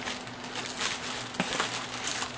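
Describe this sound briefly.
Clear plastic bags holding plastic model-kit sprues crinkling and rustling as they are handled, with irregular light clicks and taps of the plastic parts.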